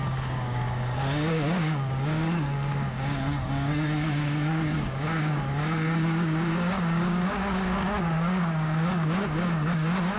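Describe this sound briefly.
GasGas MC65's 65cc two-stroke engine at race pace, its pitch rising and falling steadily as the throttle is worked on a sandy motocross track.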